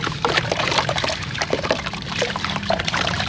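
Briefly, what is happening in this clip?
Wet, gritty grey lumps crumbled and squeezed by hand into a basin of muddy water: crumbs and slurry splash and trickle back in, with sloshing as the hands dip. It comes in spells with short pauses.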